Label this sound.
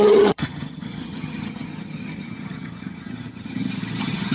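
small engine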